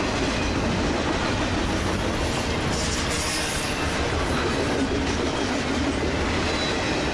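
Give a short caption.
Double-stack intermodal freight train's well cars rolling past at speed: a steady rumble of steel wheels on rail with clickety-clack over the rail joints and a faint, wavering high wheel squeal.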